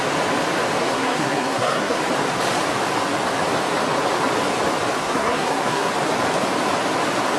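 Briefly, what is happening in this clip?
Steady, even rushing noise, like outdoor water or ambience.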